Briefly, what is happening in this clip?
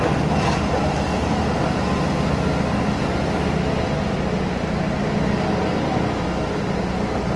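Heavy construction machinery's diesel engine running steadily.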